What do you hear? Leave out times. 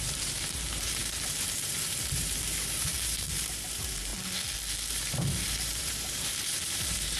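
Sliced sausage and diced green peppers sizzling steadily in a hot cast iron skillet while being stirred with a silicone spatula, with a few short knocks as the spatula moves them around the pan.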